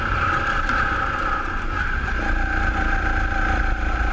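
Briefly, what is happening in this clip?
Sodi RX7 rental go-kart's engine heard from on board at racing speed, its pitch rising and falling again and again as the throttle is opened and lifted through the corners.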